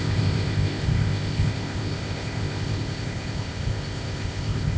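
Steady low hum with an even airy hiss: a fan or blower running continuously.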